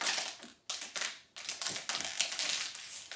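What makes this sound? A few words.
plastic bottle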